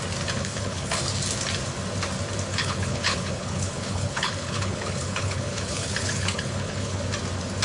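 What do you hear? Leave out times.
Maida paratha sizzling as it fries in oil in a frying pan, a steady hiss over a steady low hum, with scattered light taps and scrapes of a wooden spatula against the pan.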